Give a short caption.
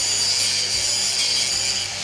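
Angle grinder running under load, its disc grinding into the steel of an anvil to chase out a crack.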